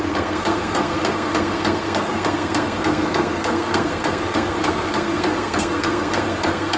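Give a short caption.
Vevor portable diesel heater running.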